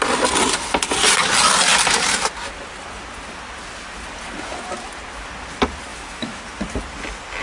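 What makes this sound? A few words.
roasting tray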